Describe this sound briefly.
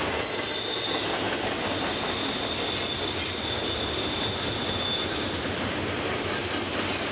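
Double-stack container cars rolling past on a curve.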